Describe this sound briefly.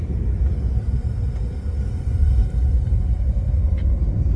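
Homemade propane pipe burners firing into a converted pottery kiln, a steady low rumble.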